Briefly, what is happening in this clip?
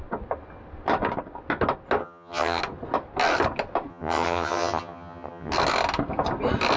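Socket ratchet wrench clicking in short, rapid back-and-forth strokes as a bolt is tightened.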